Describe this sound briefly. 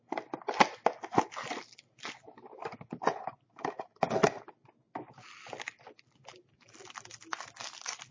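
Trading-card packs in plastic wrappers and a cardboard hobby box being handled and opened by hand.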